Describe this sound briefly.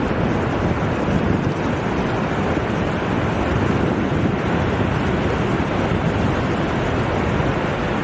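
Ocean surf washing in over a flat sandy beach: a steady, even rush of waves with no separate crashes standing out.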